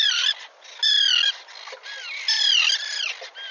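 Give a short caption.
Common tern colony calling.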